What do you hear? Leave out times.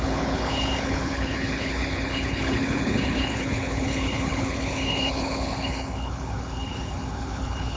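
Claas Lexion tracked combine harvester running as it backs down the ramps of a low-loader trailer, its reversing alarm beeping steadily.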